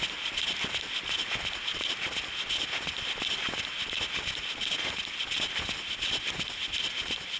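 A runner's footsteps on a path, an even rhythm of footfalls about three a second.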